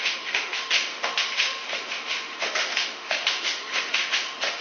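Deck of oracle cards being shuffled by hand, the cards flicking and slapping against each other in quick, irregular taps, about four or five a second.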